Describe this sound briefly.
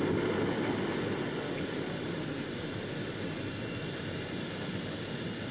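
Small gas-turbine engine of a large radio-controlled H120 Colibri scale model helicopter running on the ground, a steady rushing hiss with a high whine that rises slowly in pitch.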